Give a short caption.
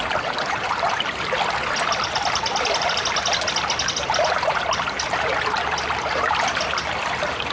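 Shallow stream water trickling and babbling steadily over stones in a small riffle.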